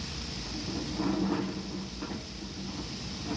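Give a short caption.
Hyundai 215 hydraulic excavator's diesel engine running steadily.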